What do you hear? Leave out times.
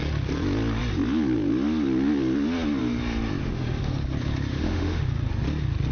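GasGas 450 motocross bike's four-stroke single-cylinder race engine being ridden hard, its pitch sweeping up under throttle and dropping back over and over as it revs, shifts and shuts off.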